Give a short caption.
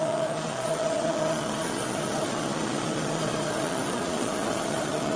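Mazak Integrex CNC mill-turn lathe powered up, with a steady mechanical hum and a faint held whine.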